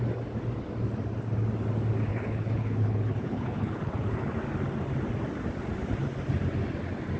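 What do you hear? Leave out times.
Steady outdoor city noise: a low rumble, with wind on the microphone.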